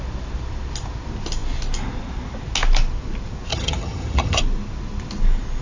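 Irregular clicking of computer keys being pressed, about a dozen scattered clicks beginning a second in. The loudest come in a quick pair about two and a half seconds in and again near the end, each with a dull thump under it.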